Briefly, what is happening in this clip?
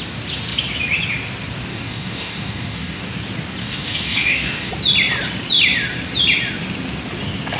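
Birds calling over a faint steady background rumble.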